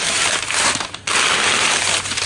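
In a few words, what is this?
packing paper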